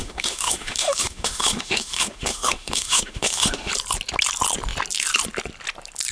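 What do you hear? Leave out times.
Close-miked chewing and loud wet mouth smacking on a soft, sugar-dusted fried quark ball, with bites and lip smacks coming in quick, irregular succession.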